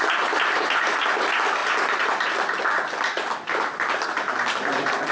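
Audience applauding: many hands clapping in a dense, even patter that gradually gets quieter toward the end.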